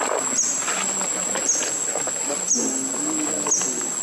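Insects in the surrounding vegetation make a steady high-pitched drone, over which a short, sharp chirp repeats about once a second, four times.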